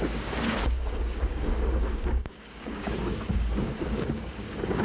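Wind buffeting the microphone of a camera mounted on the nose of a stand-up paddleboard, over the rush and splash of whitewater as the board rides a choppy wave. A sharp click comes about two seconds in.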